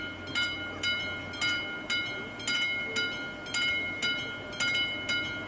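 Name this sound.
crossing bell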